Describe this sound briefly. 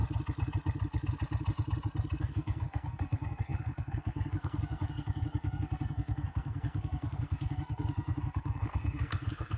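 Honda TMX's single-cylinder four-stroke engine idling steadily with an even, rapid firing beat.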